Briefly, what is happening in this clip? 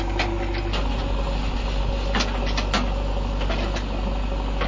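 JCB 3DX backhoe loader's diesel engine running steadily while the machine digs and loads.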